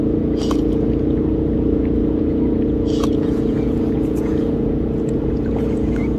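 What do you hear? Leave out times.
Motorboat engine running steadily, a constant low drone that does not rise or fall, with a few faint clicks close by.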